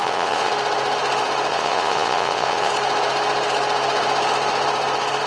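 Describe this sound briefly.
A small machine running steadily: a constant mid-pitched hum over an even mechanical whirr, with no change in pace.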